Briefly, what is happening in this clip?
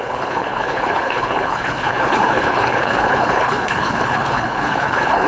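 Steady background hum.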